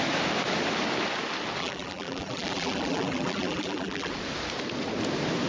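Surf breaking and washing over a shingle beach, with wind buffeting the microphone. A few small clicks come about one and a half to four and a half seconds in.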